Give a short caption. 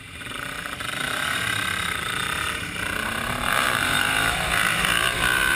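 Sportbike engines idling quietly.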